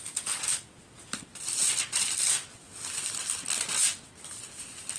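Thin Bible pages being flipped and handled, a run of papery rustles and flicks, the loudest about two seconds in and again about four seconds in.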